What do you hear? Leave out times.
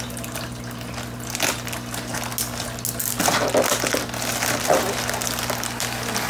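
A plastic courier mailer bag crinkling and rustling as it is cut open with small scissors, with many short, sharp snips and crackles scattered throughout.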